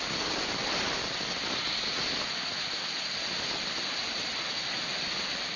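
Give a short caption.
Dense swarm of homemade sulfur-and-gunpowder rockets firing at once, a steady loud rushing hiss with no break.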